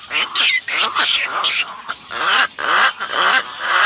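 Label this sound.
egret chick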